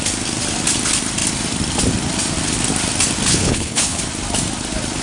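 An engine running steadily, with sharp pops at irregular intervals, about one or two a second.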